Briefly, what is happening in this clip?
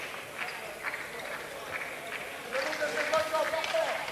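Handball game sound in an echoing sports hall: the ball bouncing on the wooden court amid the voices and shouts of players and spectators.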